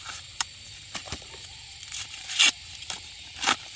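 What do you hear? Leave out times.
Irregular crisp snaps, rustles and tearing of plant material worked by hand, such as corn being picked and husked, over a faint steady high whine.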